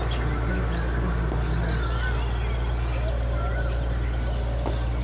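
Outdoor background of a steady high-pitched insect drone over a low hum, with a few faint short chirps.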